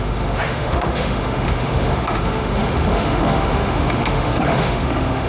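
Wiring-harness plug being worked onto the back of a car stereo head unit: a few sharp plastic clicks and a rustle of wires a little before the end, over a steady low hum.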